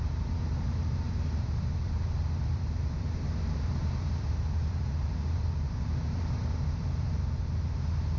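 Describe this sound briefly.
Low, steady drone of a Piper PA-28-161 Warrior II's four-cylinder Lycoming engine and propeller, heard inside the cockpit in level flight, unchanging throughout.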